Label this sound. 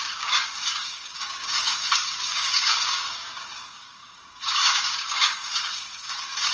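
model locomotive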